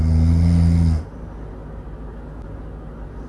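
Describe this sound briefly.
A young woman snoring in her sleep.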